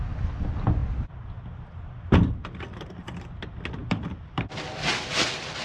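Wind rumble on the microphone, then a knock as the lid of a plastic DeWalt tool case comes down and several clicks as its latches are snapped shut, followed by a thin plastic shopping bag rustling.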